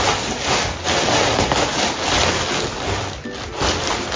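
Clear plastic bag crinkling and rustling, irregular and continuous, as a soft throw blanket is pulled out of it.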